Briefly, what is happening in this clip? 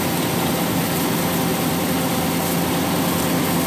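Yanmar 850 rice combine harvester running steadily under load as it cuts rice, heard from the driver's seat: the engine and the cutting and threshing machinery make one loud, unbroken hum.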